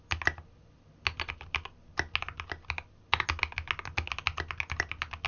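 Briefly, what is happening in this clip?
Fast typing on a Space65 custom mechanical keyboard with lubed HHHH H1 switches, SA Oblivion keycaps and an aluminum plate, set on a deskmat. It is a steady run of keystroke clacks, broken by a few short pauses.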